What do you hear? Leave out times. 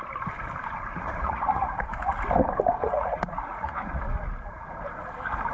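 Muffled underwater sound picked up by a camera held below the surface: a low rumble and gurgling wash of moving water, with a few sharp clicks.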